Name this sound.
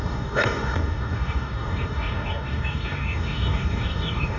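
golf club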